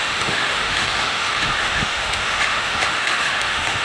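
Quarter Horse gelding's hooves clopping on a gravel road at a walk: scattered, uneven steps over a steady background hiss.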